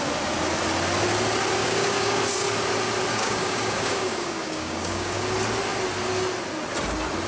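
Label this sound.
garbage truck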